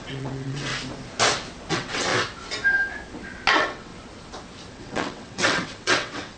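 Scattered knocks, clinks and clatter of metal tools and objects being handled and set down, with footsteps; a short clear metallic ring about two and a half seconds in.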